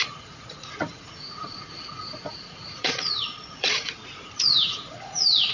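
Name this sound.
honey extractor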